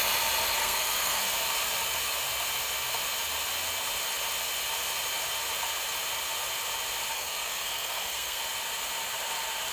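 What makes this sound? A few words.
band saw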